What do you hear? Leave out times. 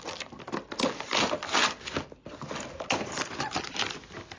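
Paper wrapping being torn and crinkled by hand as a gift box is unwrapped, in irregular bursts.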